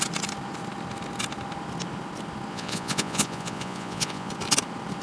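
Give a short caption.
Irregular metallic clinks, taps and brief scrapes as a sheet-steel inverter case.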